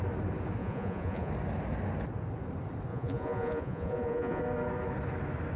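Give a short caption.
Train horn sounding over a low rumble.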